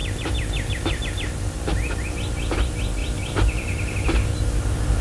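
High chirping in trills of quick falling chirps, about seven a second, in runs of roughly a second with short gaps. A few soft taps come in between.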